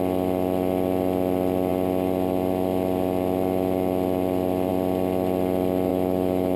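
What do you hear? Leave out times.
Powered paraglider trike's engine and propeller running steadily in flight: a loud, even drone at one unchanging pitch.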